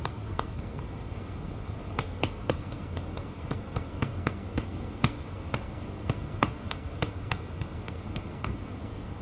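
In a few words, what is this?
clicks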